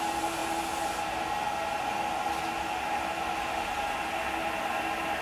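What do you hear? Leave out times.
Sapporo Municipal Subway Tōzai Line 8000-series train heard from inside a car, running steadily between stations on its rubber tyres: a constant rumble with a steady hum of several held tones.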